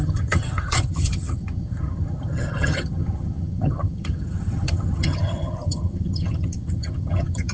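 Close-up handling noises: small clicks and rustles, then a short blow into a tissue about two and a half to three and a half seconds in, along with chewing of fruit.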